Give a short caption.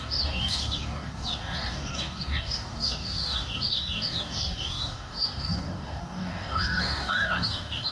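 Small birds chirping busily, many short high calls in quick overlapping runs, with a low rumble underneath.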